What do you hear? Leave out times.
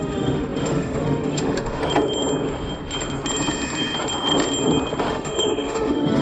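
Mountain bike riding over a dirt trail: steady rumble of tyres and wind, with a constant thin, high metallic ringing and small rattles over it.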